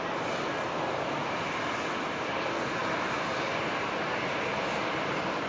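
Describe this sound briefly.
Airbus A320-216's CFM56 jet engines running at low taxi power as the airliner taxis onto the runway: a steady jet rush with a faint whine.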